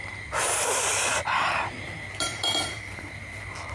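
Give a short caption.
Eating balut.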